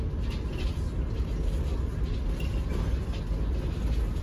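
Inside a Volvo B7RLE Wright Eclipse Urban single-deck bus under way: the steady low rumble of its rear-mounted six-cylinder diesel mixed with road noise, with a few faint high ticks from the cabin.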